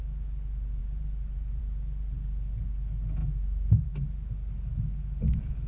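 A car's engine idling after a crash, heard as a low steady rumble from inside the cabin. A sharp knock comes about three and a half seconds in and another about a second and a half later, from movement inside the car.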